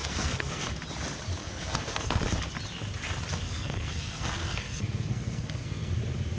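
Wind noise buffeting a handheld camera's microphone, a continuous low rumble, with crackly rustling as people brush through large, wet elephant-ear plant leaves. The sound eases off just before the end.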